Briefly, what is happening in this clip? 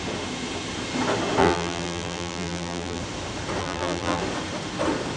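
Hitachi Zaxis 490 excavator running steadily under a constant hiss while breaking up concrete, with irregular knocks and crunches of concrete.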